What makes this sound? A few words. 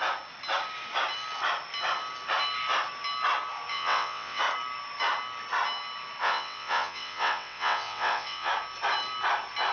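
steam locomotive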